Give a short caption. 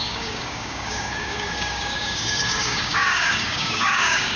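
Outdoor birdsong: many small birds chirping and trilling throughout.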